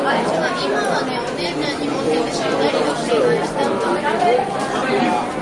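Many people talking at once indoors: a steady hubbub of overlapping voices with no single clear speaker.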